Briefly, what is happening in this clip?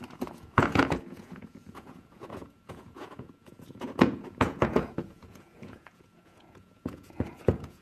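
A snug-fitting cardboard phone box being handled and its lid worked off: irregular knocks, taps and scraping of the box against a wooden table, with a few louder thumps.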